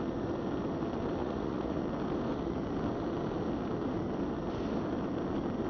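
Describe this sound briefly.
Onboard sound of a twin-motor RC plane in flight: a steady rush of propeller and wind noise.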